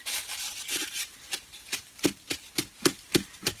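A crumpled paper towel rustling as it is rubbed over a wet, stain-sprayed cardstock butterfly die-cut, then a run of quick light taps, about three a second, as it dabs the excess spray stain off.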